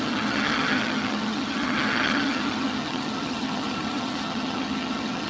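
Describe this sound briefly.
Air compressor for an airbrush running with a steady hum.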